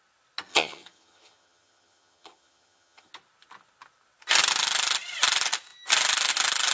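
Cordless impact wrench hammering on a 13 mm rear brake-bracket bolt of a 1995 Chevrolet Lumina. It rattles in three short bursts about halfway in, then runs on longer near the end. A sharp click comes about half a second in.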